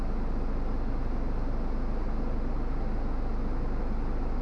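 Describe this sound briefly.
Four-wheel drive's engine idling steadily, heard from inside the cab, kept running while it winches a stalled vehicle up a sand hill.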